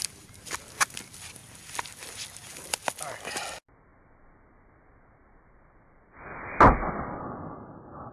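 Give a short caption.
A soft armor panel is handled and set on a wooden stand, rustling and clicking.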